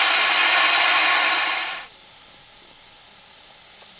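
Narrow-gauge steam locomotive letting off steam, a loud steady hiss that dies away quickly about two seconds in, leaving only a faint hiss.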